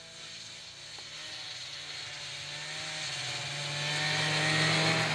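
Snowmobile engine at high revs as the sled ploughs through deep snow toward the listener, growing louder and rising slightly in pitch to a peak about five seconds in, then cut off abruptly.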